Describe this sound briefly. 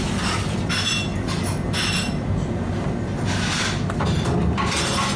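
Kitchen work sounds: a steady rush of running water, with scattered clinks and knocks of plates and utensils.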